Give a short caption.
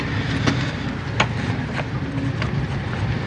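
A few light clicks and knocks from a hand working a sailboat's rope clutches and the lines running through them.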